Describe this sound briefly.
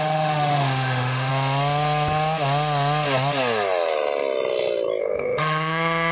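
New West 628 two-stroke chainsaw running at full throttle while cutting through a sengon log.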